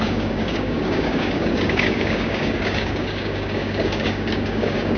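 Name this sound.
machinery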